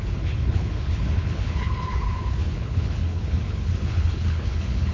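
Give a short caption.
Freight train's covered hoppers and tank cars rolling past, a steady low rumble of wheels on rail.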